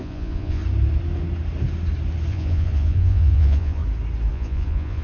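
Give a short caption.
Cabin sound of a London bus under way.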